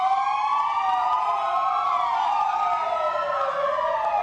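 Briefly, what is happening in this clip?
Several police vehicle sirens wailing at once, their rising and falling tones overlapping out of step as a convoy of police vans drives off.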